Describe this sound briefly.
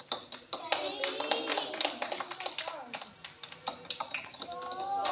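Children's voices calling out excitedly.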